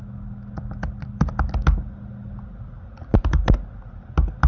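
Computer keyboard being typed on: irregular, uneven keystrokes, with two louder strokes a little over three seconds in and a quick cluster near the end.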